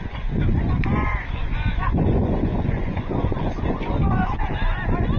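Wind buffeting the microphone throughout, with several short, distant calls that rise and fall in pitch, the clearest about a second in and again near the end.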